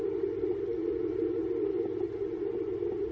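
Longwave static from a Yaesu FRG-100 communications receiver tuned to the 489 kHz beacon band with its DSP switched off: a steady hiss squeezed into a narrow, low-pitched band, with a few faint static crackles from distant thunder.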